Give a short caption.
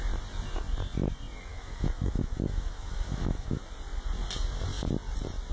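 Steady low hum and rumble with many irregular soft thumps, typical of handling and movement noise on a handheld phone's microphone.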